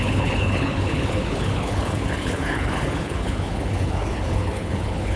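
Supermarket ambience: a steady low hum under an even wash of background store noise.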